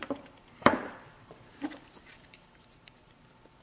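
Small handling noises at a workbench as tape strips are picked up and pressed onto a small gear motor: one sharp click a little under a second in, then a few faint clicks and rustles.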